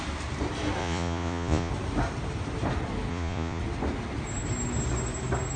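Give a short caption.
Vintage tram car 3005, a restored former Tobu Nikko line streetcar, running on street tracks: its wheels rumble and click over the rail joints, with wheel squeal on the rails.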